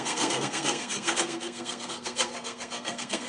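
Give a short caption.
A hand file scraping back and forth in rapid strokes on a steel whirligig blade, taking the paint finish off down to bare metal as surface prep for welding.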